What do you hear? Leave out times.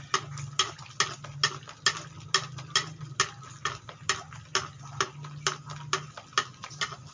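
A metal spatula stirring chicken gulai in a frying pan, clicking and scraping against the pan many times at an uneven pace, over a steady low hum.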